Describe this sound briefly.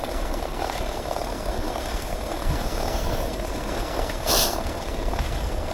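Bicycle rolling along an asphalt path, with wind rumbling on the microphone and a steady, fluttering mid-pitched drone.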